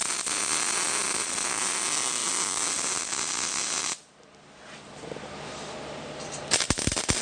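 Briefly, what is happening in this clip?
MIG welder arc crackling steadily as it welds a seam in 1/8-inch steel strip.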